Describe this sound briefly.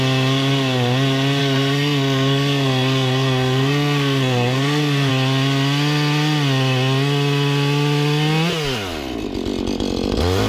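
Husqvarna two-stroke chainsaw running at high revs while bucking a fallen pine log, its pitch wavering as the chain loads in the cut.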